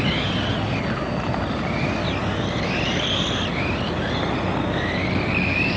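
Radio-controlled model racing cars whining past, the motor pitch rising as they accelerate and falling as they slow, several times over, over a steady hiss of tyres and background noise.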